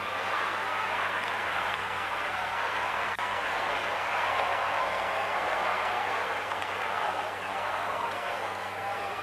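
Congregation applauding, with scattered voices calling out in the crowd; the clapping holds steady and fades near the end.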